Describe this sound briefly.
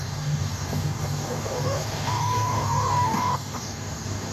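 A chicken calling.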